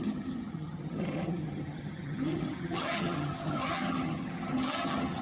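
Lamborghini Aventador V12 engines with aftermarket exhausts idling, then blipped: from about halfway, four sharp revs about a second apart, each rising quickly and dropping back.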